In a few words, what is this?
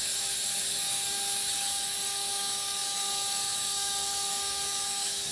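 CNC router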